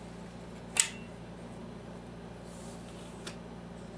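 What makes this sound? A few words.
click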